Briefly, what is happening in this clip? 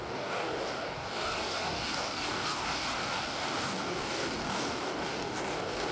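Loud jet noise from an F-22 Raptor's twin engines as it climbs away after takeoff.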